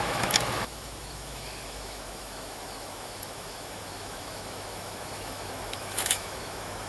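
A passing train's sound cuts off abruptly about a second in. Then a steady low hum with insects chirping faintly and regularly over it, and one short click about six seconds in.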